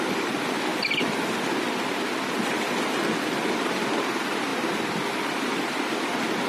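Steady rushing background noise, with three quick high chirps about half a second in.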